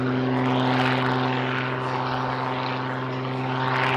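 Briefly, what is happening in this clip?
Extra 330 aerobatic plane's six-cylinder piston engine and propeller running hard through aerobatic manoeuvres.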